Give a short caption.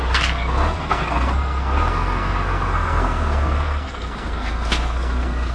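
Diesel engine of a DAF ten-wheeler dump truck, a heavy low rumble rising and falling as the truck creeps through a gateway into the yard.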